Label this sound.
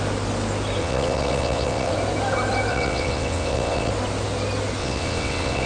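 birds and wind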